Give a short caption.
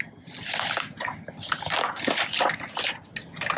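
Paper instruction sheet rustling and crackling in irregular bursts as it is handled.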